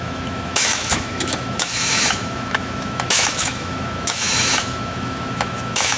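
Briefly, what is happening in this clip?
Gorman Machine Hustler hook winder pulling 10-gauge copper wire through a toroid core.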